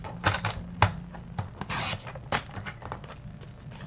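Paper trimmer cutting white cardstock: a string of clicks and taps as the paper is set against the rail, and short scraping rasps of the blade carriage being run along the track, the longest about two seconds in.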